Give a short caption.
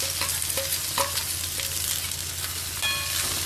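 Food sizzling and frying in a steel pan, with a metal spoon clinking and scraping against the pan while stirring, a few of the strikes ringing.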